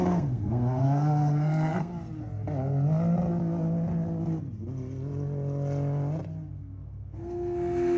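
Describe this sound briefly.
Off-road race truck engine accelerating hard, its revs climbing and dropping back at each upshift several times.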